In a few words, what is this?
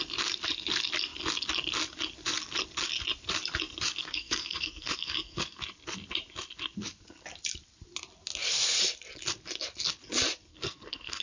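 chewing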